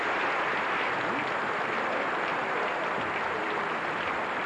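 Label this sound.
audience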